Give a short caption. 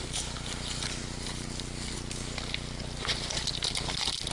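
Red deer hooves stepping through grass, twigs and forest litter at the edge of a mud wallow: scattered small cracks and rustles in two clusters.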